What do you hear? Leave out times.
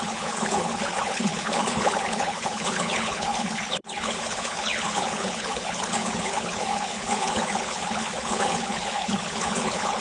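Water from a hose running and trickling steadily over a wet floor.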